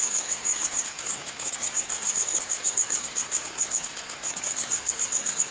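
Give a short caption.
Crickets chirping steadily in a fast, continuous trill at two high pitches.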